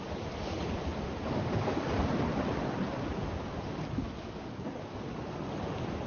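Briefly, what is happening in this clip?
Sea waves washing and breaking against the concrete blocks of a breakwater, with wind buffeting the microphone.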